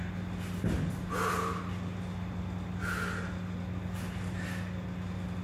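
A man's short, sharp breaths, a puff every second or two, over a steady low hum, with a single thump about half a second in.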